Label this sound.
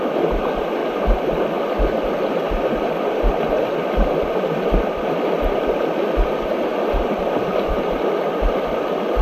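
stream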